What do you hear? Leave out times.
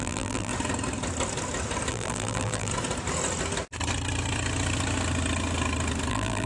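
Antique tractor engines running, in three abrupt cuts. First a Farmall engine whose pitch glides up and down.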